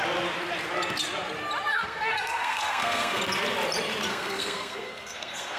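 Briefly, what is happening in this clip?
Live sound of a basketball game in a gym: the ball dribbling on the hardwood, sneakers squeaking, and a crowd of voices chattering.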